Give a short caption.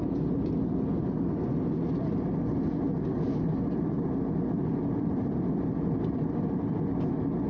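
Steady airliner cabin noise, the low even rush of jet engines and airflow heard from a window seat during the descent for landing.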